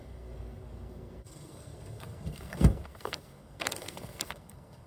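A low steady hum, then one heavy thud of a car door about halfway through, followed by a short burst of rustling and clatter at the car's open cargo area.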